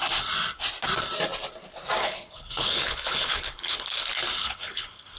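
Cardboard camera box and its packaging being handled and opened: quiet, irregular rustling and crinkling with small clicks and knocks.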